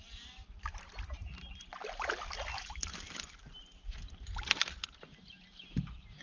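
Hooked largemouth bass splashing at the water's surface as it is reeled to the boat and lifted out, with a single knock about six seconds in.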